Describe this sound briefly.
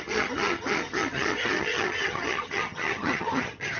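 A flock of domestic ducks quacking.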